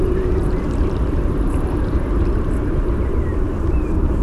Dijk, Kunstgemaal Bronkhorst, Netherlands - night parabol
Nighttime recording. Telinga Parabolic microphone.
Recording made for the project "Over de grens - de overkant" by BMB con. featuring Wineke van Muiswinkel.